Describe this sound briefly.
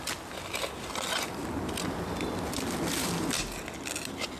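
Metal spade digging into dark, ashy soil.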